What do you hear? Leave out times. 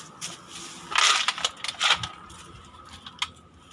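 Dry leaves, twigs and brush crunching and crackling under footsteps and body contact as a person pushes through undergrowth and crouches into a rock cave mouth.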